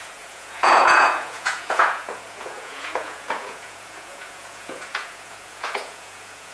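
A metal serving spoon clinks and knocks against a non-stick pot as cooked rice is spooned in to layer a biriani. There is a loud burst of clatter about a second in, then lighter scattered clinks that die away after about six seconds.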